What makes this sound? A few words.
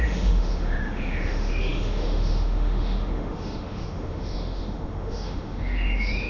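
bird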